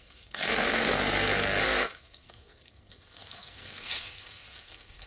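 Bauer 20V brushless compact reciprocating saw with a 9-inch Diablo pruning blade running in one short burst of about a second and a half, cutting through small brush. Faint rustling of branches follows.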